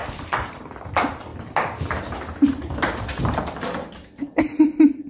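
An acorn clattering and skittering across a hardwood floor as a cat bats it: a string of sharp taps and knocks about every half second. A few short chirps near the end are the loudest part.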